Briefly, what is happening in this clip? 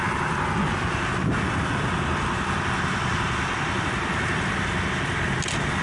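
Claas Lexion 770 combine harvester threshing corn, running steadily together with the Claas tractor hauling the grain trailer beside it, a dense machinery drone that grows gradually louder as they approach. A few faint sharp clicks sound over it.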